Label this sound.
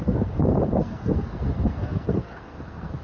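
wind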